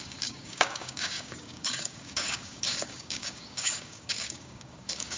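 Metal tool clinking: a socket on a short extension being fitted to and worked on a distributor cap screw, with irregular sharp metallic clicks and short scrapes every half second or so.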